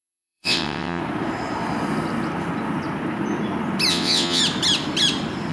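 A bird calls: one sharp falling note about half a second in, then a quick run of five falling notes, about three a second, near the end, over a steady low background rumble.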